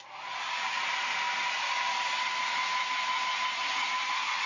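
Handheld hair dryer running steadily, a constant blowing rush with a thin steady whine. It comes up to full strength within about the first half second.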